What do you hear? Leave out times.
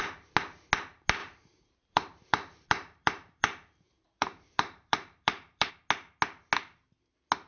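Hand hammer striking a red-hot railroad spike held in tongs on the anvil.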